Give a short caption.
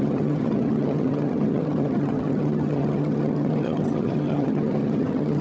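Airliner cabin noise during landing. There is a steady rush of air and engine noise.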